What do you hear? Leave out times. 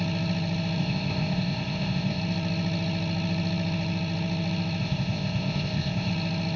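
John Deere tractor's diesel engine running at a steady speed, heard from inside the closed cab.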